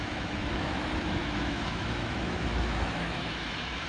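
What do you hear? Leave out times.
Engine cooling fan of a Volvo B7TL double-decker bus with a hoover-like whine.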